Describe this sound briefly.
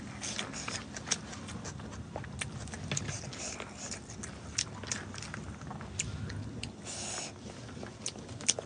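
Close-up eating sounds of rice and pork curry eaten by hand: chewing with wet lip smacks and sharp mouth clicks throughout, and fingers squishing the rice on the banana leaf.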